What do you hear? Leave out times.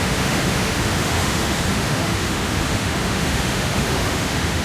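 Water released from a dam's outlet tunnel rushing and churning down a concrete tailrace channel, a steady rushing noise that swells a little now and then.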